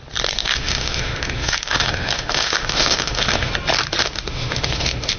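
Foil wrapper of a baseball card pack being torn open and crinkled in the hands: a rapid, irregular crackle of foil.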